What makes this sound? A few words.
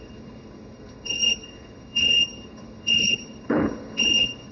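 dishwasher beeper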